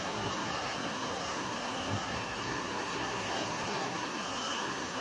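Steady rush of sea waves breaking on a rocky shore, mixed with wind.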